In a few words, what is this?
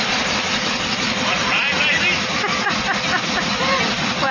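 truck engine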